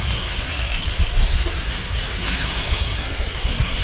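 Wind buffeting the microphone: an uneven low rumble that swells and drops in gusts.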